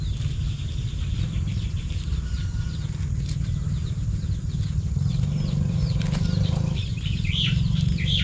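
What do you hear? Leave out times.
Birds chirping.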